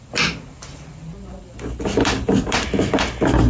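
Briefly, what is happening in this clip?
Small clicks, taps and rattles of a screwdriver, wires and parts being handled on a workbench.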